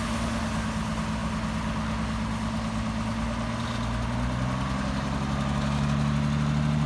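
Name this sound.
truck engine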